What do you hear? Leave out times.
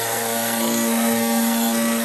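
Metal lathe turning a brass disc, running steadily with a regular low pulse.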